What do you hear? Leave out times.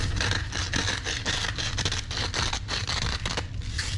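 Hand-twisted spice grinders cracking salt and pepper over fish.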